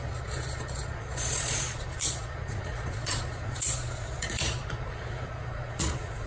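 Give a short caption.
About five sharp, irregular clicks and light taps of scissors and armature wire being handled on a worktable.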